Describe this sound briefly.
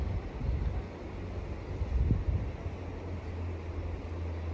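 Wind buffeting the phone's microphone outdoors, an uneven low rumble.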